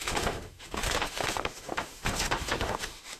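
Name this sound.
paper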